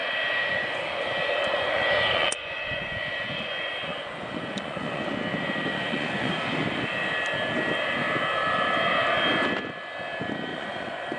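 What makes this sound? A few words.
jet engine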